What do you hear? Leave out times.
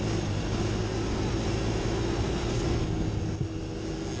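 Quad (ATV) engine running hard under racing load, heard from a camera mounted on the machine itself and held in third gear; its pitch dips and rises a little through the turns.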